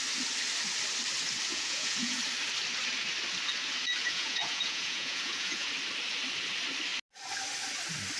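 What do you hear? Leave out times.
Steady rush of water flowing over rocks in a small stream.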